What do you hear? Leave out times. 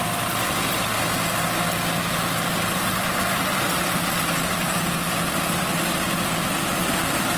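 Vintage Nuffield tractors pulling Dronningborg trailed combine harvesters, their engines and machinery running steadily with an even low hum.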